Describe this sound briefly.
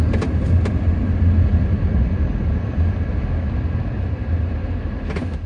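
Road and engine noise inside the cabin of a 2018 Dodge Grand Caravan minivan driving through town, a steady low rumble.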